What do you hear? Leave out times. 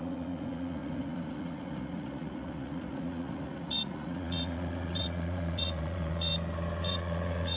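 Kubota DC-93 combine harvester running steadily under load as it cuts and threshes rice, its engine note shifting now and then.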